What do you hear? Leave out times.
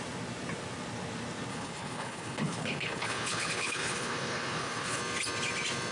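Crepe batter sizzling and hissing on a hot crepe griddle as it is spread with a wooden spreader.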